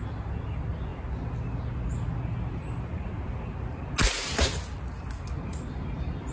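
A single shot from a .25-calibre Umarex Origin PCP air rifle, a sharp crack, followed less than half a second later by a second sharp, slightly quieter knock as the can on the target chair is hit and knocked off.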